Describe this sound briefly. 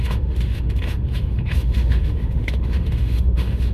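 Car engine idling, heard from inside the cabin, with scattered irregular clicks and rubbing noises over it.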